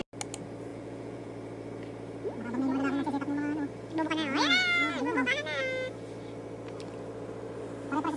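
A voice making two drawn-out calls that bend up and down in pitch, about two and a half and four and a half seconds in, over a steady low hum.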